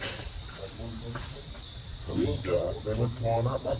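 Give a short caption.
Steady high-pitched insect drone.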